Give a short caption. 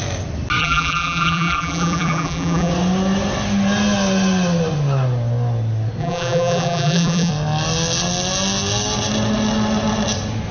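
A car's engine revving up and easing off again and again as it is driven hard through a cone slalom.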